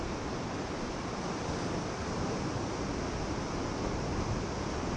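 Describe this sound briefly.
Steady rush of wind and surf over a choppy sea.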